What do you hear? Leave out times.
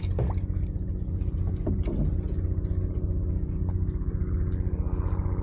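A few knocks and clicks of a fishing rod, tackle and a freshly landed fish being handled against a kayak's hull, over a steady low hum.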